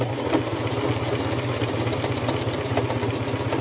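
Electric domestic sewing machine running at a steady speed, stitching a zigzag seam through layered fabric: a low motor hum under a rapid, even clatter of the needle.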